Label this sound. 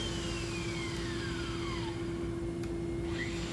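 pipe threader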